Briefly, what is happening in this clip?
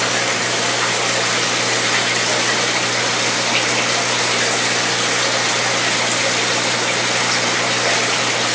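Aquarium filter or pump running steadily: a constant low hum under an even hiss of moving water.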